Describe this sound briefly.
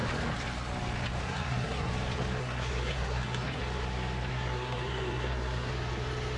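Green Climber LV600 remote-controlled tracked mower's Kohler engine running steadily while its forestry mulching head shreds brush and branches.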